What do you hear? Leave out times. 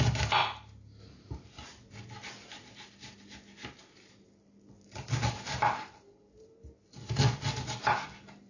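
Kitchen knife chopping an onion on a cutting board: runs of quick knocks of the blade on the board, broken by short pauses.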